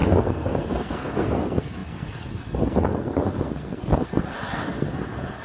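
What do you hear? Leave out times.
Wind buffeting the microphone of a camera moving downhill.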